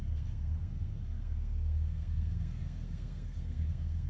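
Honda Civic EK9 Type R's four-cylinder race engine idling steadily, a low rumble heard inside the stripped, roll-caged cabin.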